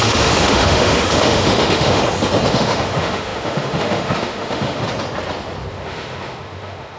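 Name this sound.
train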